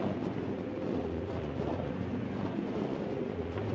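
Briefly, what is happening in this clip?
Harley-Davidson motorcycle's V-twin engine running steadily while riding, with wind buffeting the microphone.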